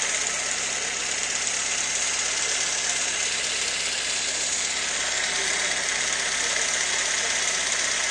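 Carburetted Fiat Tempra engine idling steadily, heard close up under the bonnet.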